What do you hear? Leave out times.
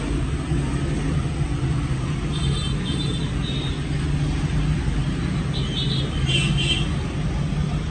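Steady low background rumble.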